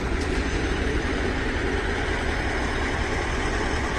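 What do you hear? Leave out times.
Heavy diesel truck engines running steadily, a concrete mixer truck and a truck-mounted crane, with a low rumble and a steady humming note.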